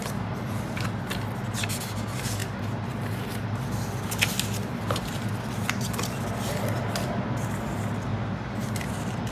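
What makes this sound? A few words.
paper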